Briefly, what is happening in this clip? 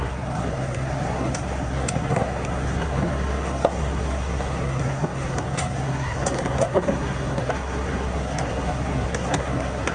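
Manitowoc crawler crane's diesel engine running steadily as the crane moves on its crawler tracks.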